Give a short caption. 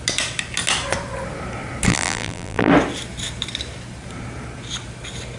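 Sharp metal clinks and clacks of a wrench and carburetor parts being handled on a workbench as the float bowl is taken off the carburetor.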